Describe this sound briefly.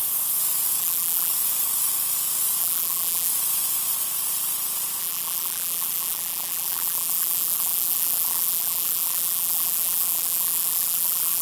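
Troy-Bilt 2200 psi pressure washer spraying concrete through an oscillating tip: a steady, loud hiss of the water jet, with the washer's motor running underneath as a steady tone. The spray dips briefly a few times.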